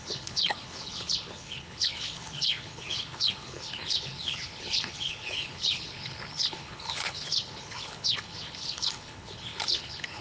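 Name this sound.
bird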